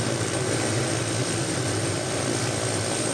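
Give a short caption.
Hughes light helicopter running on the ground after a cold start, engine and turning main rotor going steadily with a high whine over the noise.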